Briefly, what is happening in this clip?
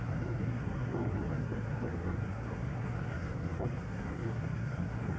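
A vehicle engine runs steadily as heard on board while driving, with some wind noise.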